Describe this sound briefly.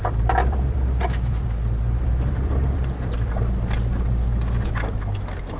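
Low engine and drivetrain rumble of an off-road vehicle crawling along a rough dirt trail, with scattered knocks and rattles from the bumpy ground.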